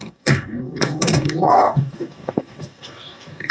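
A small dog barking in short, sharp yaps, the loudest about two seconds in, over light clicks and taps of channel-lock pliers working a pipe fitting.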